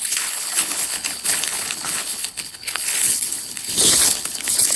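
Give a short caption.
Crackling and rustling of dry leaf litter and brush being moved through.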